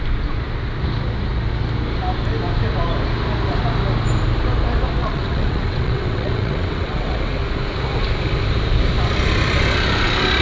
代天府, Jincheng Township - in front of the temple
in front of the temple, Traffic Sound